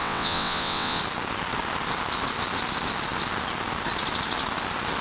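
A small bird's high, thin trilling calls, three times, over a steady background hiss.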